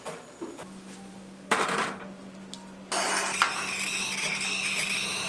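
Electric mixer whirring steadily for a few seconds, starting about two and a half seconds in and cutting off near the end, over a steady low hum; a short clatter comes just before it.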